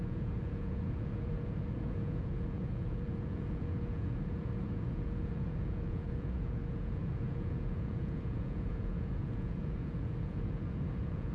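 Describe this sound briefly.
Cabin noise of an Airbus A320-214 on final approach, configured for landing. A steady low rush of its CFM56 engines and airflow, with a constant mid-pitched hum over it.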